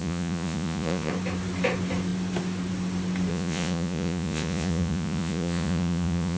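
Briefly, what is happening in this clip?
Steady machine hum, with a few faint clinks and clatters.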